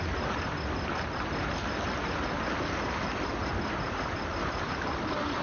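Steady, soft wash of a calm sea, with a faint high chirp repeating at an even pace through it.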